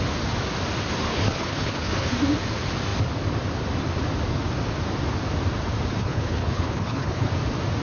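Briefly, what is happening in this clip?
Steady rush of a fast-flowing creek running over rocks and ice.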